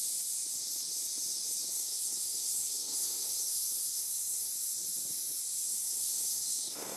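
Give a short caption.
Steady hiss of an oxy-fuel torch flame heating a drive shaft's double cardan U-joint bearing cap to burn out the injected plastic retainer.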